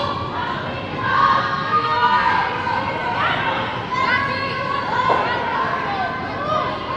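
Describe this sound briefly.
Curlers shouting sweeping calls in high voices while brooms brush the ice ahead of a sliding granite curling stone.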